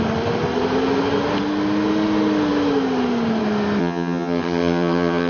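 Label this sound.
car engine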